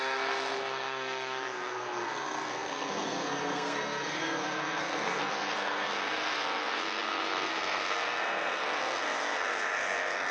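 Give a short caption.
Outboard motors of small racing boats running hard, a steady engine whine that shifts slightly in pitch as a boat sweeps past.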